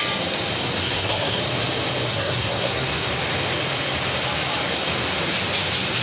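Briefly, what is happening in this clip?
Steady rushing noise with a low hum beneath it, typical of a busy street-food kitchen.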